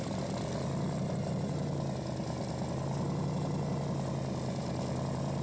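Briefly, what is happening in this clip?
A supercharged, twin-turbocharged 468 cubic inch big-block Chevrolet V8 in a 1969 Camaro running loud and steady as the car rolls past at low speed, with a whine wavering up and down above the engine note.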